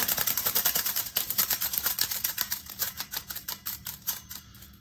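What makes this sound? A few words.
reel-to-reel deck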